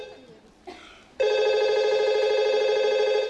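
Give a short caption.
Telephone ringing.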